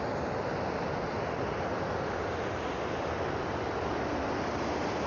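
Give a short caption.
Creek water rushing steadily over small waterfalls and rocks.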